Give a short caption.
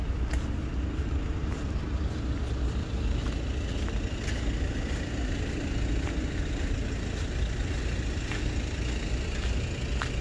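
Steady low rumble of city traffic, with a few faint scattered clicks.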